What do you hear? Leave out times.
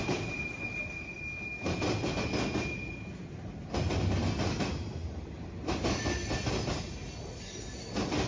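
CSX mixed freight train rolling past.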